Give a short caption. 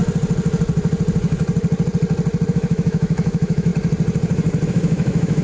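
A motor engine running with a fast, even pulse.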